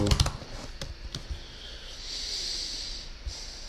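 Typing on a computer keyboard: a quick run of keystrokes at the start and a couple of single key taps about a second in, then faint room tone with a light hiss.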